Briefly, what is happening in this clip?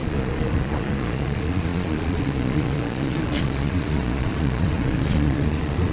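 2008 Lincoln MKZ's 3.5-litre V6 idling steadily.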